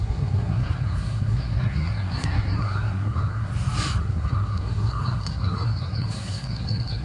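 Crows cawing, with a small bird's rapid high chirping trill coming and going, over a steady low rumble like wind on the microphone.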